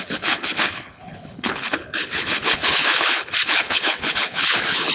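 A desktop RAM module's contact edge being rubbed briskly back and forth against paper: rapid dry scrubbing strokes, with a short pause about a second in. The memory contacts are being cleaned, a usual fix for a PC that powers on but gives no display.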